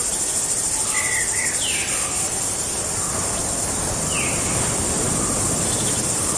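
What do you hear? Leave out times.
Tropical jungle ambience: a steady, high insect chorus.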